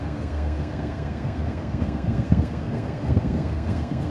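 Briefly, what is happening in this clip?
Autorack freight cars of a BNSF train rolling past, a steady rumble of steel wheels on rail.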